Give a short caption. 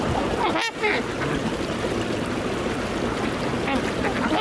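Waterfowl calling.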